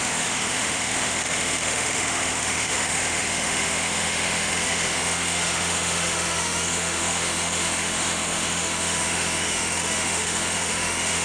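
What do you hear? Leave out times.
Tractor's diesel engine running steadily at constant speed, pulling a 36-cutter rotavator through the soil.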